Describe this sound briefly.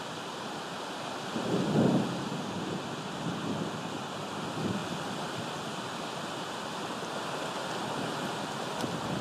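Steady hiss of rain and wind during a thunderstorm, picked up by a phone microphone.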